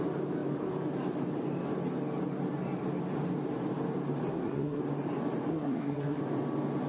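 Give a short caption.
A ship's engines running, heard on deck as a loud, steady hum with several constant pitches and no change.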